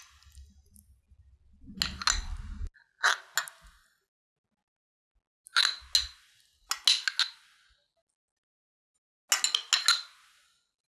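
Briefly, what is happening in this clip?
Light clinks and clicks of a spoon against a small glass container, in scattered short clusters, with a few soft thuds, as chunky tartar sauce is spooned onto crumbed pork cutlets.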